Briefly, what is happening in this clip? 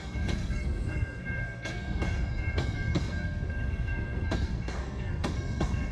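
Covered hopper cars of a long freight train rolling past at close range: a steady rumble of steel wheels on rail, with frequent clicks and clunks as the wheels cross joints. A steady high whine runs over it.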